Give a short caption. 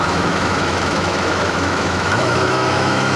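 Mk1 Ford Escort RS2000's four-cylinder engine heard from inside its stripped cabin, revving up and dropping back several times as the car is driven and shifted through the gears.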